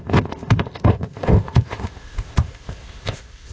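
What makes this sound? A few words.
dashboard trim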